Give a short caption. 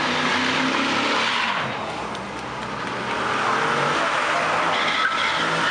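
A Corvette's V8 doing a burnout: the engine is held at high revs while the spinning rear tyres squeal.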